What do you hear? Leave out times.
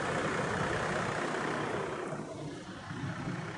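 A boat's engine running steadily under way, a deep low hum with wind and water rushing past.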